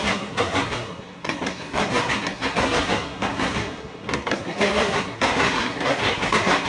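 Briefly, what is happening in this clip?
Freight train cars rolling past close by: steel wheels rumbling on the rails with a rapid, unbroken clickety-clack over the rail joints.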